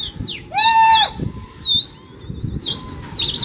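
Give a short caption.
Pigeon fanciers whistling loudly at their flying pigeons.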